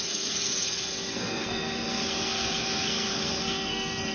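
Haas CNC lathe running while it bores soft chuck jaws: a steady hiss of flood coolant over a low, even hum. The highest part of the hiss eases about two seconds in.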